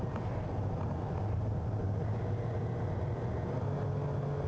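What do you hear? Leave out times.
A car engine and road noise heard from inside the cabin, sped up about two and a quarter times.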